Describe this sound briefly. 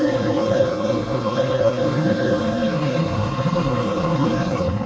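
Automatic tunnel car wash heard from inside the car: a steady machine hum with a held tone as the cloth curtains and brushes work over the car.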